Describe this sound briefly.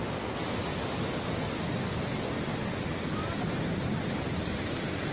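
Rough storm surf breaking and washing up the beach, a steady rush of waves with wind buffeting the microphone.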